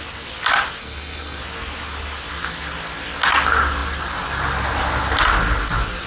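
About five short, sharp clicks from a computer keyboard and mouse, among them repeated presses of the N key, over a faint low hum.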